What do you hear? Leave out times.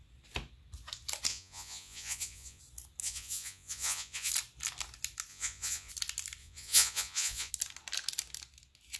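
Foil wrapper of a Pokémon TCG booster pack crinkling and tearing as it is worked open by hand.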